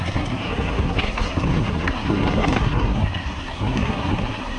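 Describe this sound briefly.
Mountain bike rolling fast down a dirt trail: wind rumbling on the microphone over the crunch of tyres on dirt and leaves, with scattered clicks and rattles from the bike.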